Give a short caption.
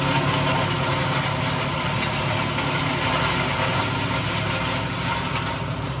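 Crane truck's engine running steadily under a grapple-saw boom.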